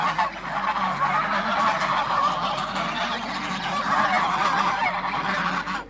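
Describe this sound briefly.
A flock of domestic geese honking together, many birds at once in a continuous, overlapping chorus.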